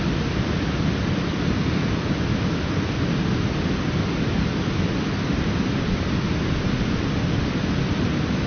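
Steady rush of a flowing river, an even hiss with no breaks.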